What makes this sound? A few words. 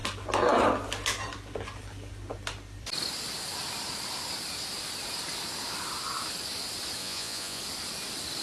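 insects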